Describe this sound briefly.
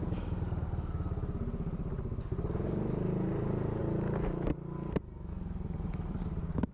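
Small motor scooter's single-cylinder engine running steadily as it rides along slowly.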